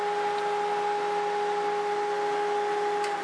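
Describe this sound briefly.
A 1.5 HP Penn State Industries dust collector running steadily with a strong, even impeller whine and hum.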